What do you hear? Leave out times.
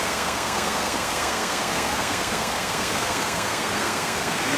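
Steady rush of a creek running over rocks.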